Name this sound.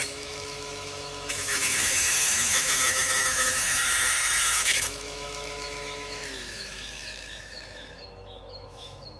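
power drill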